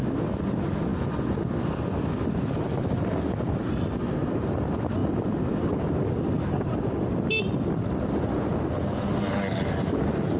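Motorcycle riding along with steady wind noise on the microphone and the engine running, and one short, high horn beep about seven seconds in.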